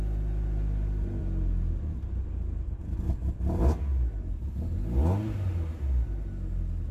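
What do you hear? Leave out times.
Honda Prelude DOHC VTEC four-cylinder engine running at a fast cold-start idle, freshly started while its cold-start fuel settings are being tuned.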